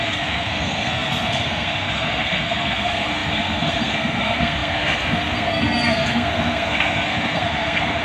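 Several coupled electric locomotives running light past the trackside at low speed: a steady rumble of steel wheels on the rails with a constant machinery hum.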